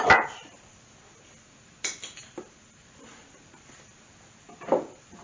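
Kitchen clatter of containers and utensils being handled: a quick run of sharp knocks and clinks at the start, a few more about two seconds in, and a couple of softer knocks near the end.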